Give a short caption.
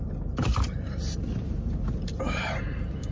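Steady low hum inside a parked car.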